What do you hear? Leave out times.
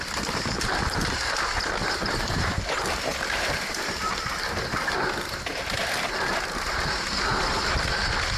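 Mountain bike descending a dry dirt trail. The tyres roll over dirt, leaf litter and bumps, and the bike rattles with many small knocks and clicks over the rough ground.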